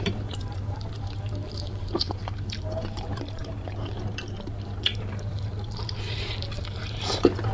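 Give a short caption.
Close-miked eating sounds from spicy bakso soup with noodles and chicken: chewing and crunching with small wet clicks.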